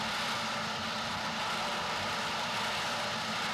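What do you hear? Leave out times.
Cameco two-row wholestalk sugar cane harvester running as it works through standing cane: a loud, steady engine and machinery noise with a constant hum that does not change.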